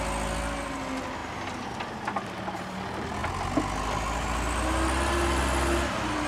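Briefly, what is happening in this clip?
Caterpillar 950E wheel loader's diesel engine running hard, its revs rising and falling as it works the bucket into a gravel pile, with a high whine that climbs and falls along with the revs.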